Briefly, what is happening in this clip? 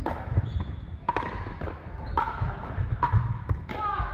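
Pickleball being played.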